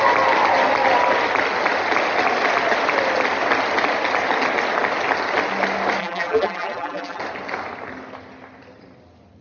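Audience applause, many hands clapping, fading out over the last few seconds.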